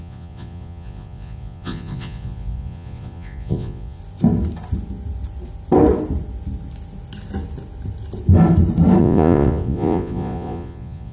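Metal parts of a Bosch GBH 5/40 DCE rotary hammer's gear housing clinking and knocking as they are handled and fitted by hand. A handful of separate knocks, the loudest about five and a half and nine and a half seconds in.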